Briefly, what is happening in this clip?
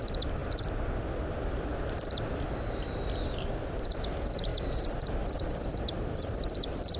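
Oriental greenfinches giving their short call notes, many quick chirps in runs, over a steady low rumble of wind.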